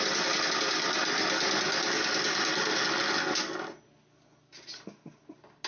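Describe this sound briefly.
LePage toy electric boat's motor running with a loud, rapid, steady mechanical rattle.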